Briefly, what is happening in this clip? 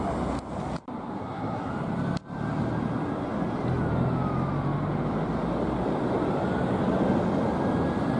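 Fire engine siren on an approaching pump over road traffic.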